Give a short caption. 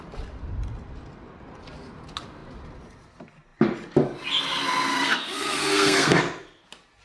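Wood being worked by hand: several bursts of rubbing and scraping.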